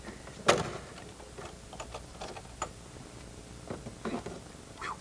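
A single sharp slam about a second in, the peephole shutter of the stage door snapping shut, followed by scattered light ticks and clicks.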